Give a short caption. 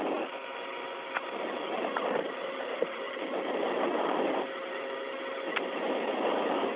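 Space-to-ground radio downlink with no one talking.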